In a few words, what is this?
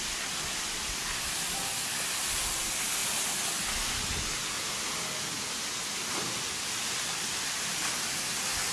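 waterfall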